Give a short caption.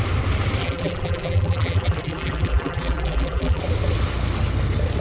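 Offshore fishing boat's engine running steadily, with wind on the microphone and the wash of water around the hull.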